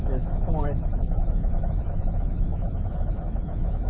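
Car driving along a highway, heard from inside the cabin: a steady low rumble of road and engine noise.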